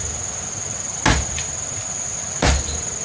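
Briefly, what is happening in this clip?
Axe chopping into a standing tree trunk.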